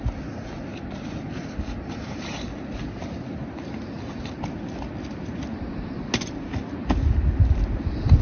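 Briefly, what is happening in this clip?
Wind buffeting the microphone as a steady low rumble, with a few light clicks and rustles from a folding camp chair being handled.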